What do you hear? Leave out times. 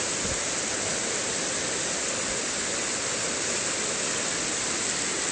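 Rushing water of a stream running steadily, with a few light knocks now and then.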